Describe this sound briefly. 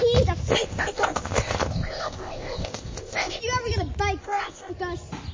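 Footsteps on concrete and heavy wind rumble on the microphone from someone moving on foot, with scattered knocks.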